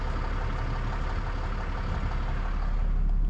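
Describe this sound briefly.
Truck engine running steadily, heard from inside the cab as the rig moves slowly through a parking lot.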